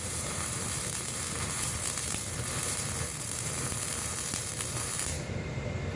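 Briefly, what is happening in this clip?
MIG welding arc, .035 wire under 75/25 argon–CO2 gas, crackling and hissing steadily as a bead is run on a T-joint.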